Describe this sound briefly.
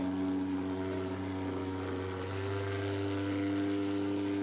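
Portable thermal mosquito fogging machine running steadily as it sprays insecticide fog.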